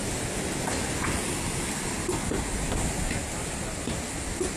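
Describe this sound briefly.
Hand-tool demolition.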